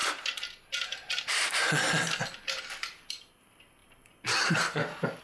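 Men laughing in short breathy bursts, about one and a half seconds in and again about four and a half seconds in.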